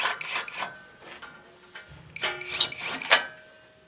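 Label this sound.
impact wrench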